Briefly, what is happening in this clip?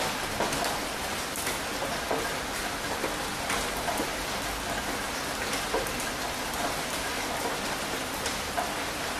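Steady rain falling: a dense, even hiss with many individual drops hitting close by.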